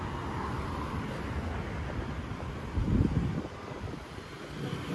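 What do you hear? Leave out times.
Road traffic on a city street: cars passing with engine and tyre noise.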